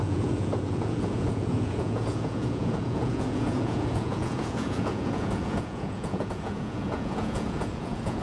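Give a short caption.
Passenger coaches of a Pakistan Railways express rolling past close by, gaining speed, their wheels clattering over the rail joints.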